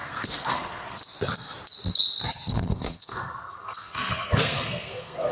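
Basketball bouncing on a hardwood gym floor: a string of sharp, irregular bounces with high-pitched squeaks among them, ringing in the large hall.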